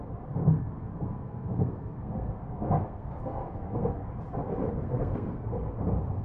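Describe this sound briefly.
Inside a JR West 223 series 5000 electric multiple unit running at speed.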